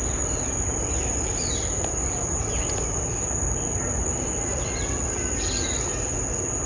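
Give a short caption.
A steady, high-pitched chorus of insects, trilling without a break, in the trees around a weaver ant nest.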